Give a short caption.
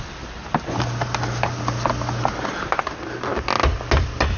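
Plastic A-pillar trim panel of a Honda Civic being pressed and worked back into place by hand.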